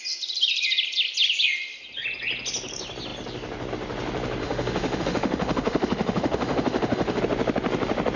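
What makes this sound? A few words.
helicopter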